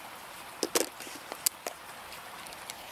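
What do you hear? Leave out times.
A DSLR camera with a Tokina macro lens being handled.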